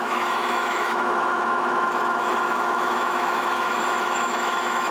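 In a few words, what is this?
band saw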